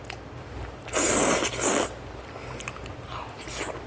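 Sauce-coated Chinese glass noodles slurped into the mouth: a long slurp about a second in, ending in a short, louder one, then faint chewing.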